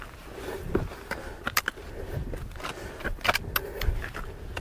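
Hiker's footsteps and trekking pole on a steep rocky, earthy path: faint scuffing with a few scattered sharp clicks of the pole tip and shoes on rock.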